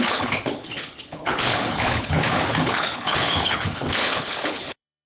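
Glass bottles smashing and clinking in a dense, continuous run of crashes that cuts off suddenly about four and a half seconds in.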